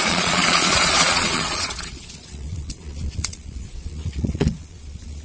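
Water gushing and splashing from a jug into a large aluminium pot, stopping about one and a half seconds in. A few light clicks and knocks follow.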